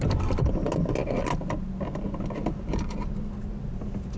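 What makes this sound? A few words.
radio handling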